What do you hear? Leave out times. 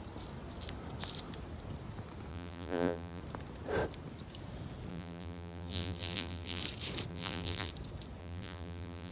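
Dry wheat heads being crushed and rubbed between the hands to dehusk the grain: dry crackling rustles that come in bouts.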